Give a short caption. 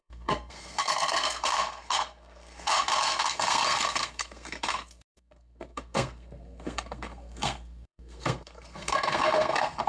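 Hard plastic snack canisters being handled: sharp clicks and knocks of the flip-up lid and latches opening and shutting. Four spells of crinkling and pouring.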